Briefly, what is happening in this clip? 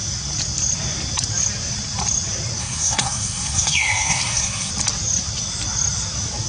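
Steady chorus of insects, a high pulsing buzz, over a low steady rumble.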